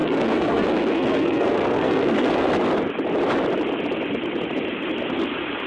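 Steady rush of wind and road noise heard from inside a moving vehicle, a little louder for the first three seconds.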